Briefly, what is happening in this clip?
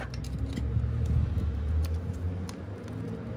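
Thin plastic packaging crinkling and clicking as it is handled and a photocard in a clear plastic sleeve is taken out.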